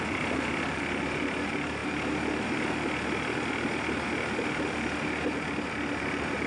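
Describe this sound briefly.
Rescue boat's outboard motor running steadily on a test run, its propeller churning the water in a test drum.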